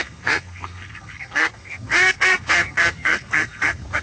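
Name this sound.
goose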